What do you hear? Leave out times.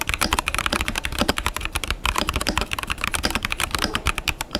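Fast, continuous typing on a stock Tecware Veil 80 mechanical keyboard with Keychron yellow linear switches in a top-mounted metal plate, plate foam and case foam, and dye-sub PBT keycaps.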